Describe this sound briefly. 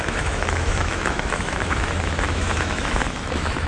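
Rain falling on an umbrella held overhead: many small drop hits over a steady low rumble.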